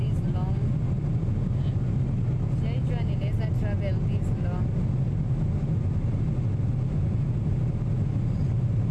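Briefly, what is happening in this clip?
Airliner cabin noise: a loud, steady low rumble of the jet engines and airflow, with faint voices in the cabin at times.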